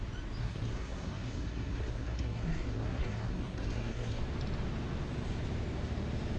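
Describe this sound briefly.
Steady low engine rumble and road noise of a vehicle moving in traffic.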